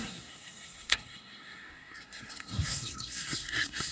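A spinning rod cast and retrieve: a swish as the lure is cast at the start, a sharp click about a second in, then the spinning reel being wound with a fine, rapid ticking from about halfway on.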